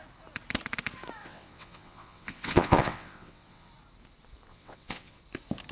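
Paintball markers firing in rapid strings of shots. There are three bursts, about a second in, about halfway (the loudest) and near the end.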